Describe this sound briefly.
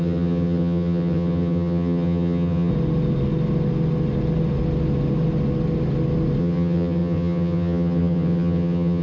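Robinson R44 helicopter in steady flight: the six-cylinder Lycoming piston engine and rotors make a loud, even drone with a steady hum, unchanging throughout.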